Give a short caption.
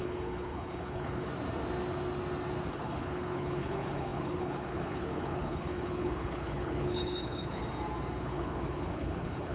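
Steady drone of a ro-ro passenger ferry's machinery heard in the enclosed car deck, a low rumble with a constant humming tone over it.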